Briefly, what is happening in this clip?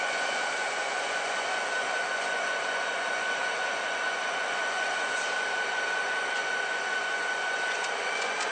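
Freight train rolling past, loud, with several steady high whining tones and occasional clicks over the noise of the cars.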